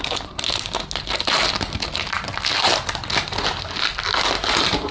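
Foil wrapper of a 1993 Pinnacle baseball card pack crinkling and tearing as it is pulled open by hand, in a run of irregular crackles.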